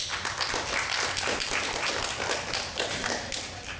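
Congregation clapping, many hands at once, dying away near the end.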